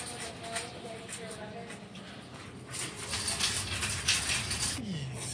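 Busy supermarket ambience: indistinct voices of other shoppers over a steady low hum, with a few short clicks and knocks in the second half.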